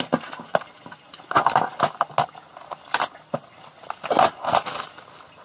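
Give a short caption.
Plastic shrink-wrap being picked at and peeled off a DVD case: scattered crackles and clicks.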